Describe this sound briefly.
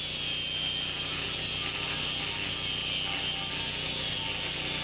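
DeWalt 7-amp angle grinder cutting through the steel shell of a sealed AC compressor: a continuous grinding hiss with a high motor whine that wobbles up and down in pitch as the wheel works the cut.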